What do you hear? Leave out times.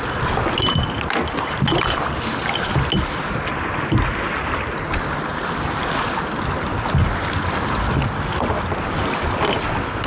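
Scattered light knocks and clicks from fishing gear and a caught fish being handled aboard a plastic kayak, over water lapping softly at the hull.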